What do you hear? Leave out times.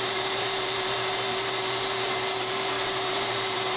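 Compact router spindle on a DIY LowRider CNC running steadily with a high whine while it cuts a sheet.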